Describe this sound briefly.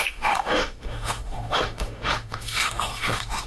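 Crunching and chewing of frosty ice blocks: a run of crisp, irregular bites and crunches, one after another, over a faint steady low hum.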